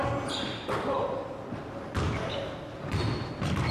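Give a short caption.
A squash rally: the ball is struck by racquets and smacks off the court walls again and again, each hit echoing in the enclosed court, with sneakers squeaking on the hardwood floor.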